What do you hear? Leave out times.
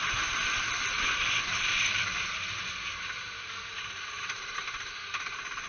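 Onboard sound of a racing go-kart's engine running hard, heard from the driver's seat, growing louder and quieter by turns as the throttle is worked through the corners.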